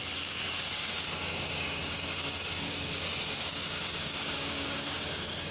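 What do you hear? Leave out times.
Hitachi excavator's diesel engine running steadily as its long-reach boom and arm are raised and lowered hydraulically.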